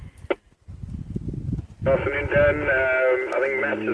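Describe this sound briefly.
Human voices without clear words, thin and radio-like.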